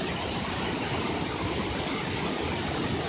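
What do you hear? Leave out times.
Rushing floodwater.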